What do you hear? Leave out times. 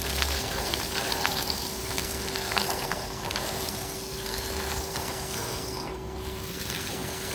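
Numatic Henry HVR200 cylinder vacuum, fitted with a 1200 W twin-flow motor, running with a steady whine while its floor tool sucks up loose debris, which crackles and rattles up the hose.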